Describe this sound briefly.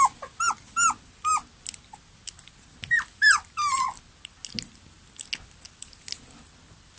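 German pinscher puppies play-fighting, giving short high-pitched yelps that fall in pitch, in quick runs of several.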